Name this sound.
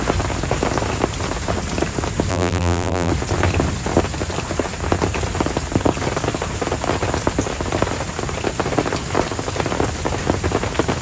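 rain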